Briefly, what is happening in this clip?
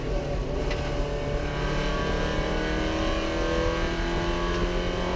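Porsche 944 race car's inline-four engine at racing speed, heard from inside the cabin: the note climbs under acceleration and falls back sharply several times as the car is driven around the track.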